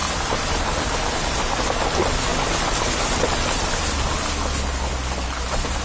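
A vehicle fording a shallow stony stream: water splashing and rushing around the wheels, over a steady low engine hum, with a few scattered knocks.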